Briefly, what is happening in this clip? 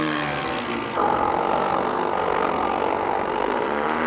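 Radio-control model airplane engine running and being throttled up and down.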